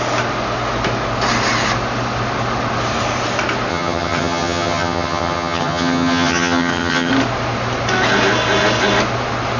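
Inkjet printer mechanism whirring in several short bursts as the print head moves over and parks at the maintenance station. The loudest burst comes near the end and is the noisiest, a hissy whir at the station, where this printer makes a gas-leak-like hissing that the owner blames on the maintenance station.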